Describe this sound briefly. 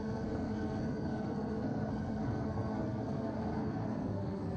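DJI Phantom quadcopter's motors and propellers whining, heard close up from the camera carried on the drone.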